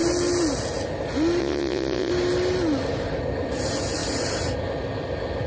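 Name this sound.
RC excavator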